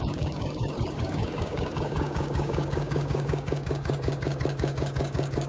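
MAH 516 diesel engine of a 1932 mobile saw running, its big open flywheel turning. It has a steady, even, rapid beat that grows more regular about halfway through.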